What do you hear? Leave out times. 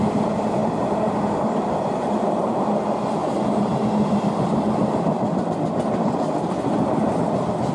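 Container freight train's wagons rolling past close by, a steady rumble of wheels on rail with clusters of clacking as wheelsets cross rail joints.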